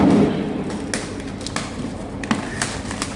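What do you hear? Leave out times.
Plastic shrink wrap being picked at and peeled off a cardboard box, crinkling with scattered sharp crackles.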